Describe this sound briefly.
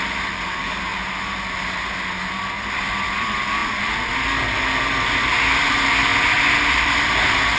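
Snowmobile engine running while riding, with heavy wind rush over the microphone; the engine pitch rises and falls with the throttle.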